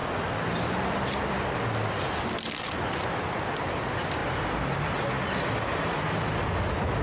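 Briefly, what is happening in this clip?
Open-air ambience.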